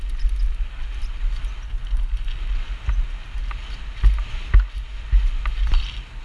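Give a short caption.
Mountain bike ridden fast down a dirt woodland trail: a steady heavy rumble of tyres and rushing air, with sharp knocks and rattles from the bike over bumps several times.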